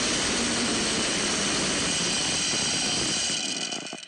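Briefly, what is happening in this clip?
Zip line trolley running down a steel cable.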